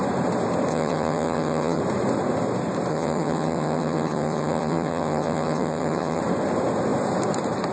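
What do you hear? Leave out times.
Steady road and tyre noise heard inside a car cruising at highway speed.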